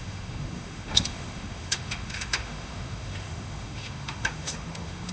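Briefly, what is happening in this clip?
Scattered small metallic clicks and taps of a wrench and screwdriver working a rocker-arm valve adjuster screw and locknut while the valve lash is set.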